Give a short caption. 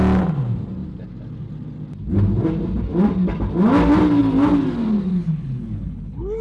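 Lamborghini Huracán's V10 engine revving.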